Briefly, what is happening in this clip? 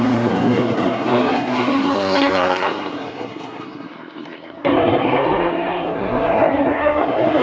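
Sports sedan race car engines at full throttle on track, their notes rising and falling through gear changes and passes.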